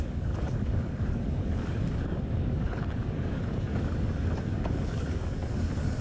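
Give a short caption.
Wind buffeting the microphone of a handlebar camera on a mountain bike at speed downhill, over a dense rumble of tyres on pavement and dirt trail. Frequent clicks and knocks of the bike rattling over bumps run through it.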